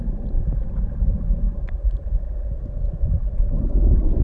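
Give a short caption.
Muffled underwater sound of water moving around a submerged camera during snorkeling: a steady low rumble with a few sharp clicks.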